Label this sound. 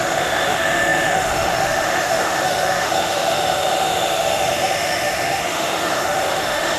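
heat gun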